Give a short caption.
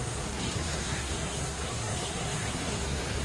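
Outdoor pond-side ambience.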